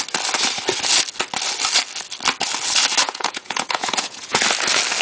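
Yellow padded paper mailer envelope crinkling and crackling in the hands as it is opened, a dense run of rustling with many small crackles.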